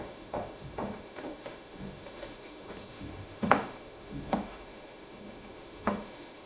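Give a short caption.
Kitchen knife cutting thick rounds of linguiça sausage on a plastic cutting board.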